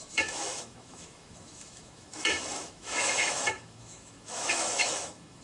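Spatula spreading thick cake batter in a round metal cake pan: a few soft scraping swishes a second or two apart, with a sharp tap against the pan about two and a half seconds in.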